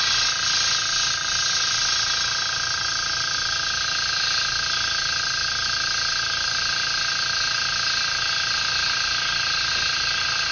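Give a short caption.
Iwata gravity-feed airbrush spraying paint.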